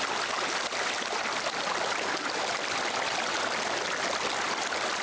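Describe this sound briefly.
Two bathing-pool water spouts pouring from a stone wall into the pool, a loud, steady rush and splash of falling water.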